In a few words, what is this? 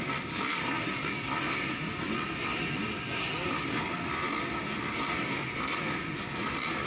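motocross bike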